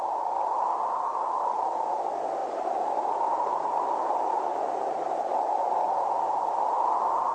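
Ambient drone opening a soundtrack: a soft, muffled rushing noise that swells and eases slowly, over a steady low hum.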